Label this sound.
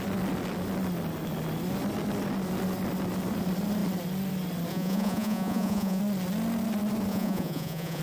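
drone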